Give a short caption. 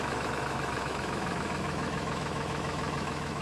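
Tractor engine running steadily.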